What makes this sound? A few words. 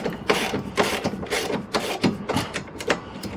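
ratchet wrench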